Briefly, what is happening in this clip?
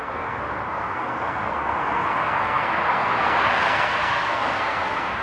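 Boeing 777-300ER's GE90 jet engines during the landing roll-out.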